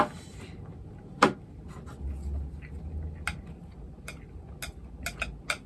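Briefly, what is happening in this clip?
Chopsticks clicking and tapping against bowls and dishes while eating, in small scattered clicks.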